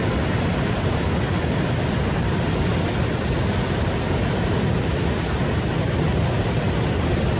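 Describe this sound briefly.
Whitewater rapids and falls rushing over rock ledges: a loud, steady, unbroken rush of water.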